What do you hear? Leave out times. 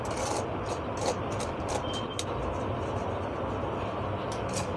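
A metal spoon scraping and rubbing flour through a stainless steel wire-mesh sieve.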